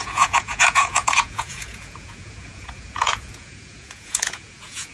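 A USB cable plug being fitted into a plastic power bank: a run of small clicks and scratchy handling noises in the first second and a half, then a single sharper click about three seconds in and a few faint ticks after it.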